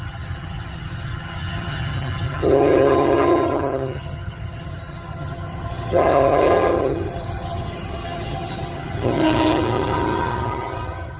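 Union Pacific diesel freight locomotives sounding their multi-chime air horn in three blasts, the last the longest, over the steady rumble of the engines and the train rolling past. The rumble drops away near the end as the locomotives pass and the hopper cars follow.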